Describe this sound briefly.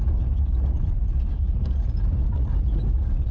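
A motor vehicle driving: a steady low rumble with scattered rattles and knocks.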